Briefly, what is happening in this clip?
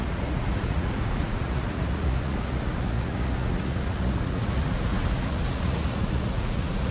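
The Rhine Falls, a large river waterfall, and the churning river below it: a loud, steady rush of falling and turbulent water.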